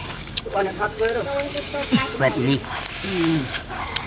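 Men's voices talking in low tones, mixed with a man hissing air out through pursed lips and the clicks and smacks of eating.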